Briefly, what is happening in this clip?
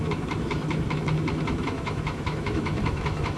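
Boat engine running steadily, heard on board as a constant low hum with a fast, even throb.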